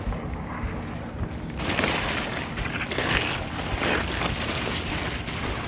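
Rustling of garden foliage and damp soil as someone digs by hand for garlic bulbs among the plants, in irregular bursts that grow louder about two seconds in.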